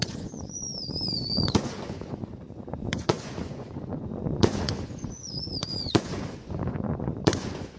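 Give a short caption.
A 19-shot, 1.2-inch firework cake firing in sequence.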